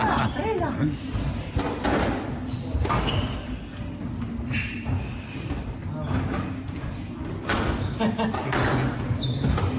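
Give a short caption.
A squash rally.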